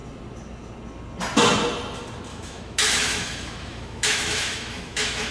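Four sharp bursts of compressed air hissing from a 205 series electric train's pneumatic equipment during start-up, as its pantograph is raised. Each hiss starts suddenly and fades over about a second.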